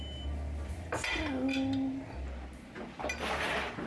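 Dishes and cutlery clinking as a plate of food is handled at a table, with a sharp clink about a second in, then a short low drawn-out tone, and a rustle near the end.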